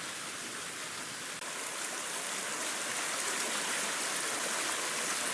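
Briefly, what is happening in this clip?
Steady rushing water of a small stream pouring over a low ledge.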